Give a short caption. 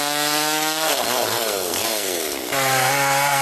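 Two-stroke gas chainsaw cutting a fallen black walnut log. Its engine pitch rises and falls as the throttle is worked through a series of cuts.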